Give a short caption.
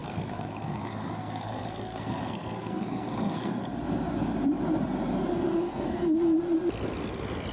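Eicher farm tractor's diesel engine running as the tractor drives along with a loaded trolley.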